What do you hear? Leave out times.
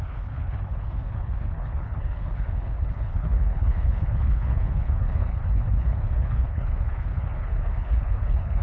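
Twin-engine Boeing 767 jet engines running as the airliner moves past on the ground: a deep, steady rumble with a fainter hiss above it, growing gradually louder.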